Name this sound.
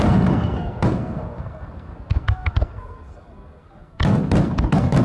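fireworks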